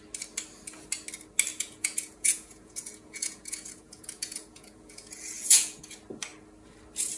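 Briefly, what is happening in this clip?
Paper towel rustling and a metal automatic-transmission dipstick clicking and scraping as it is wiped and handled at its tube for a fluid-level check. It comes as a string of short, light sounds.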